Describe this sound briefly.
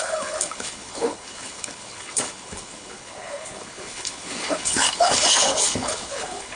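Giant schnauzer puppies whimpering and squeaking in many short high calls.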